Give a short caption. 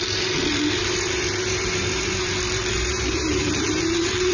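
Electric dog grooming clippers running with a steady buzz as they clip a Welsh Terrier's wiry coat on the cheek and throat.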